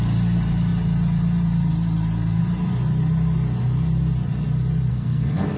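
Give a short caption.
A big-single-turbo Mustang engine idles steadily.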